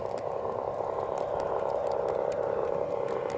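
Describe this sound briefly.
G-scale model train coaches rolling past on garden-railway track behind an LGB E10 electric locomotive.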